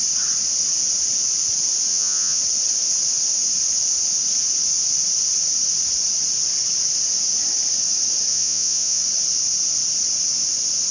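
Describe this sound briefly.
Dense chorus of cicadas: a loud, steady, high-pitched buzzing hiss that holds without a break.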